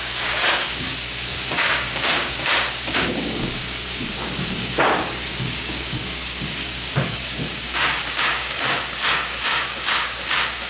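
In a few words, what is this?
staple gun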